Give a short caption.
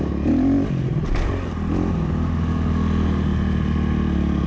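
KTM 250 SX-F dirt bike's four-stroke single-cylinder engine running as it is ridden, its pitch repeatedly rising and falling with the throttle, with a few sharp knocks.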